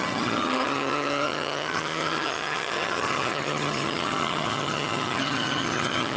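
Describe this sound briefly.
Porsche 981 GT4 race car's naturally aspirated 3.8-litre flat-six under hard acceleration.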